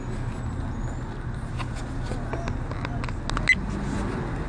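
Steady low background rumble, with two short sharp clicks close together about three and a half seconds in, the second the louder.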